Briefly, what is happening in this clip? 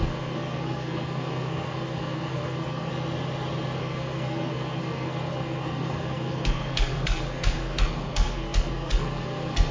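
Stone pestle pounding lemongrass and garlic in a stone mortar.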